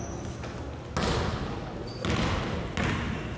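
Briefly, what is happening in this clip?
A basketball bouncing on a hardwood gym floor during play, each bounce a sharp knock that echoes in the large hall. Short high squeaks run through it, and players' voices call out in the background.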